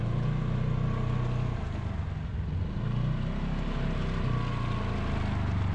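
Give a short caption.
Truck engine running steadily, a low rumble with a faint hiss above it, starting just after the opening moment.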